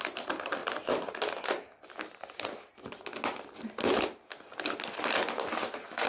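Packaging crinkling and crackling in irregular bursts as a package is handled and opened by hand, with a louder crackle about four seconds in.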